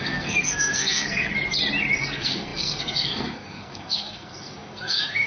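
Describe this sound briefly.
Small garden songbirds chirping and twittering, many short high calls overlapping one another throughout.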